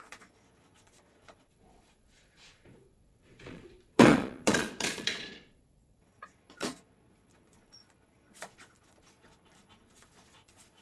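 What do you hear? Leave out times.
Hand work on an old station wagon's tailgate trim and panels: scattered sharp clicks and knocks.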